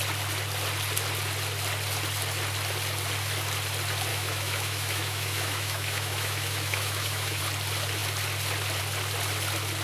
Berlin, Gardens of the Wrorld - fountain with a drone
a fountain that besides splashes of water makes a drone. probably coming from the pump.
Berlin, Germany, 30 August 2013, ~14:00